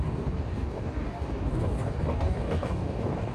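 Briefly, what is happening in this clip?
LHB passenger coach of an express train running at speed, heard from its open doorway: a steady rumble of wheels on the rails mixed with rushing air, with scattered clicks from the track.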